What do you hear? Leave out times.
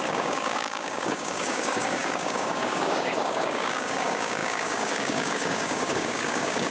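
Bell UH-1H Iroquois (Huey) helicopter hovering close overhead, loud and steady, with the fast beat of its two-blade main rotor and the running of its turbine, as it takes the weight of a power pole on a long sling line.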